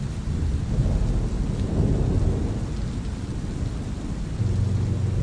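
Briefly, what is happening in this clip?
Thunderstorm.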